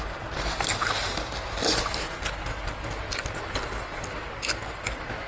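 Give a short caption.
Close-miked eating sounds: chewing, with scattered sharp clicks of a metal spoon and fork against the bowl.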